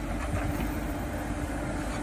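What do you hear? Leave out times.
Hidromek 102S backhoe loader's diesel engine running steadily under hydraulic load as the backhoe arm digs, with irregular scrapes and knocks from the bucket working in mud and earth.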